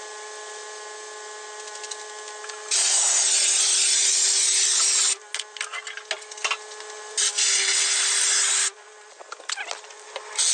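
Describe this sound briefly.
Pressure washer spray hissing against flagstone in on-and-off bursts that start and stop abruptly as the trigger is pulled and released, with a steady hum underneath.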